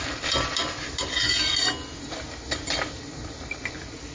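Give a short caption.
Pieces of bread frying in hot oil in a stainless steel pot, sizzling, while a metal mesh skimmer scrapes and clinks against the pot as they are scooped out.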